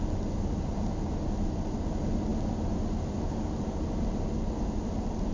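Steady low rumble of a car on the move, heard from inside the cabin: engine and tyre noise, with no sudden sounds.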